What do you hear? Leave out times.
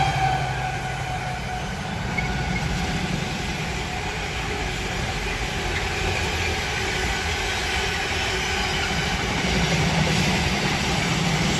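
Intermodal container train passing, hauled by a Freightliner Class 70 diesel locomotive.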